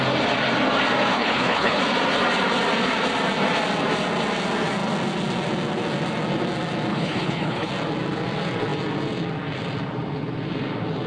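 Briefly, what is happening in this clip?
F-16 fighter's jet engine at full afterburner in a steep climb.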